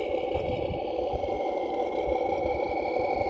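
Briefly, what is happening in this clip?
Radio-controlled six-wheel army truck driving.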